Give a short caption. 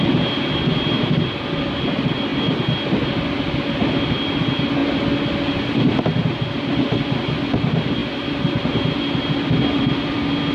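Passenger train on the Uetsu line running at speed, heard from inside the carriage. Its running noise is steady.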